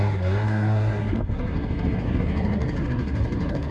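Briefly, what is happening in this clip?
120cc stroker two-stroke Honda Elite scooter engine revving hard under acceleration, its pitch climbing in about four separate pulls and dropping back between them.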